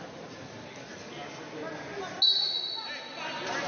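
Referee's whistle: one sharp blast of a steady high pitch about two and a half seconds in, fading within about a second, which restarts the wrestling bout. Voices echo in the hall around it.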